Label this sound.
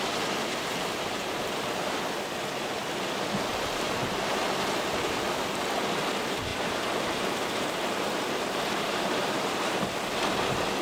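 rain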